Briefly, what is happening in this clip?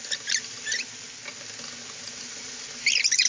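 Wooden spoon stirring and scraping vegetables in a nonstick frying pan.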